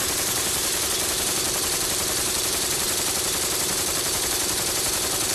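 7.62×39 mm RPK light machine gun firing one long continuous full-auto burst at about eleven rounds a second.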